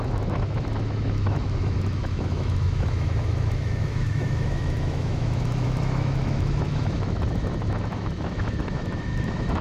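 Honda CBR500R's parallel-twin engine pulling at steady road speed, with wind rushing over the microphone. The engine note climbs a little around the middle and eases again near the end.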